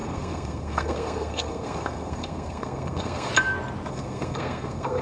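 A few scattered metallic clicks and clinks of a hand tool on the engine's freshly fitted pulley bolts as they are tightened, one about three and a half seconds in ringing briefly.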